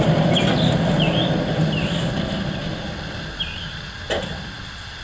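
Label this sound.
sawmill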